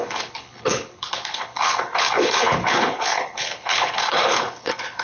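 Ratchet wrench clicking in quick, irregular strokes with metallic rattles while loosening the bolts of a Briggs and Stratton engine's top cover, with one sharper clack about four seconds in.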